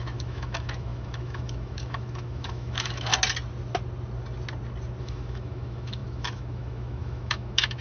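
Scattered light clicks and taps of small metal parts and tools being handled while taking apart a desktop PC case, loudest in short clusters about two and a half seconds in and again near the end, over a steady low hum.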